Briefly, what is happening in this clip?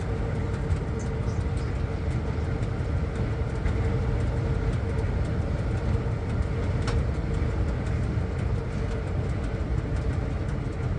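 Cab noise of a ChS4 electric locomotive under way: a loud, steady low rumble with a constant hum.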